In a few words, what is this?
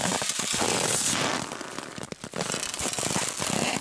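ice crunching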